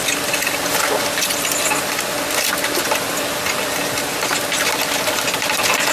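Irregular small clicks, taps and scrapes of a cable being worked by hand through a plastic boat console and out a hole in the dash.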